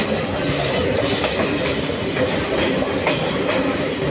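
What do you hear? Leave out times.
Passenger train running through a railway tunnel: a loud, steady rumble of wheels on rails with clatter, heard from an open coach doorway.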